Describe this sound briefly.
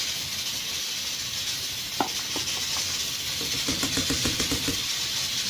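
Pakoras deep-frying in hot oil in a frying pan: a steady sizzle.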